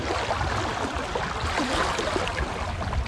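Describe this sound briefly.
Small, gentle waves of a calm sea lapping onto a sandy beach.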